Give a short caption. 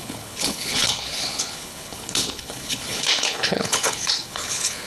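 Scattered sharp clicks and taps of hard plastic as the cover is pried and squeezed off a GM PCM wiring-harness connector, its small locking tabs being released.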